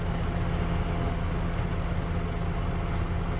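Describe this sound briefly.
Double-decker bus's diesel engine idling steadily while the bus waits in traffic, heard from the upper deck.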